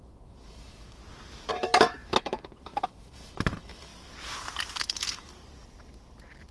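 Handling noises: a quick run of clicks and crinkles, then a single knock, then about a second of rustling.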